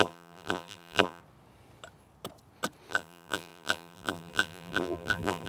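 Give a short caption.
Small bushcraft hatchet hewing down the side of a split wooden blank stood on a chopping stump.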